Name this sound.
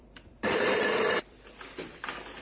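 hand blender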